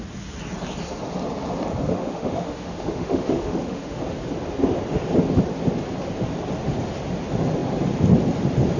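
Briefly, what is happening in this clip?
Passing thunderstorm.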